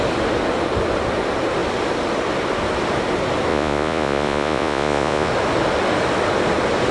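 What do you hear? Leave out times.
Steady rushing noise of surf breaking on a sandy beach below, heard from a clifftop, mixed with wind buffeting the microphone.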